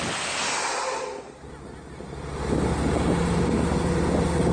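Borewell drilling rig blowing compressed air out of the borehole, a loud hiss that cuts off a little over a second in. Then the rig's engine and compressor run on as a low drone with a fast, even pulse.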